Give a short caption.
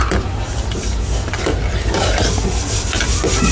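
A pot of fish soup at a rolling boil: a steady bubbling hiss.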